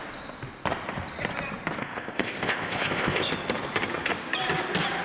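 Ball hockey game play: about half a dozen sharp knocks of sticks and ball striking, echoing in the arena, with players calling out.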